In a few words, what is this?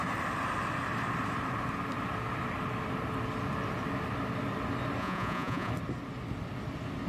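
diesel locomotive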